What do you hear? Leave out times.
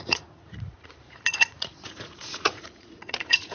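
A cobbler working on a shoe by hand: irregular scrapes, taps and clinks of tools against leather and sole, with a few louder knocks and scrapes scattered through, over a faint steady hum.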